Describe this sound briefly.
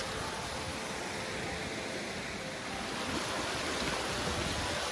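Rushing water of a mountain stream.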